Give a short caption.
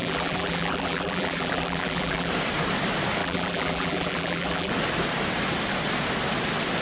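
Waterfall: a steady, even rush of falling water.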